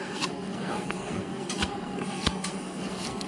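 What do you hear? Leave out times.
Carving knife paring very hard wood: a run of short, irregular slicing cuts and scrapes as the legs of a figure are rounded.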